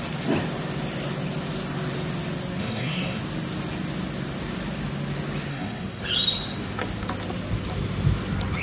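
Steady high-pitched drone of insects, with a few short bird chirps, one in the middle and two more later on.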